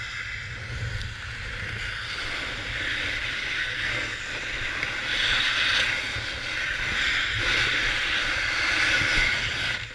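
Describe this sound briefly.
Snowboard sliding and carving over packed snow: a steady scraping hiss that swells and fades as the edges bite, over a low rumble of wind buffeting the action-camera microphone.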